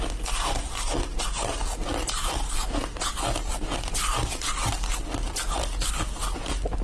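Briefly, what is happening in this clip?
Soft white shaved ice being bitten and chewed close to the microphone: a dense, rapid, crackly crunching.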